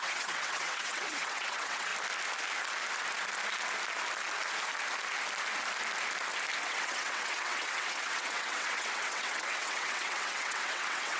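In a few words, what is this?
applause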